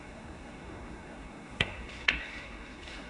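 Snooker cue tip striking the cue ball, then about half a second later a louder, sharp click as the cue ball hits the object ball, followed by a few faint knocks as the balls run on and one is potted. Otherwise a hushed arena.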